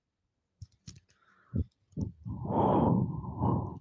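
A few soft clicks of handling, then a long heavy exhale blown right onto a wired earphone microphone, starting about two and a half seconds in and lasting over a second.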